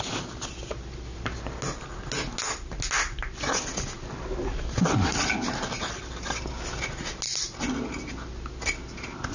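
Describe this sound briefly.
Thin laser-cut plywood pieces clicking and tapping as they are handled and pressed together.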